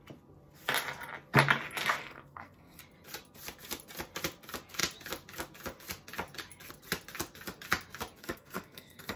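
A sharp knock with a short rustle about one and a half seconds in, then a steady run of light clicks, about three or four a second, like typing.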